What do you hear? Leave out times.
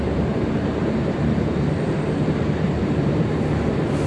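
Steady low rumble and hum of a cargo ship's machinery while it is undocking.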